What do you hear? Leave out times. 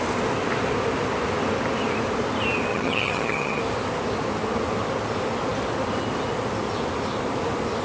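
Honey bee colony humming steadily over an open hive, with a few light clicks and knocks.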